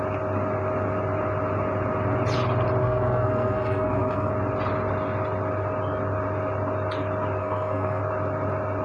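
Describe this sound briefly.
Steady hum of a small electric desk fan's motor with a few fixed tones, broken by a few light clicks and taps from hands and crockery.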